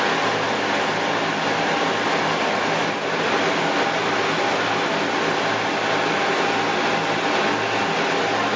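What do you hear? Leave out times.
Steady hum and rush of an aquarium's pumps and circulating water, with a constant low mechanical drone under it.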